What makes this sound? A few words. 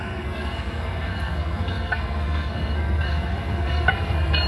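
freight train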